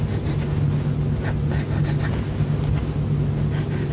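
Graphite pencil scratching faintly on drawing paper in a series of short strokes as straight construction lines are drawn, over a low steady hum.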